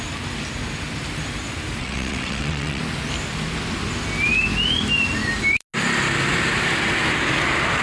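Outdoor ambience of a steady low rumble of road traffic, with a few short rising bird chirps about four and a half seconds in. The sound drops out briefly at an edit about five and a half seconds in and comes back as a brighter, even noise.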